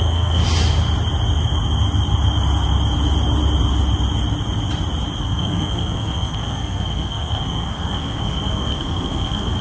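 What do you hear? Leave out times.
Cicadas droning in one steady high-pitched tone over a constant wash of noise.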